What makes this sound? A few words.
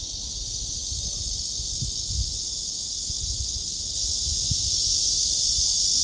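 cicada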